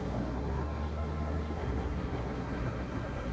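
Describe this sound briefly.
Wind buffeting the microphone, a steady fluctuating low rumble, over the wash of ocean surf.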